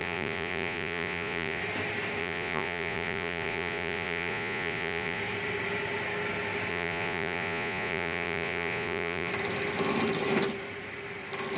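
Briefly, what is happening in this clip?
Wood lathe motor running with a steady hum while a hand-held turning chisel cuts into a spinning wooden table-leg blank, with a rough scraping noise of steel on wood.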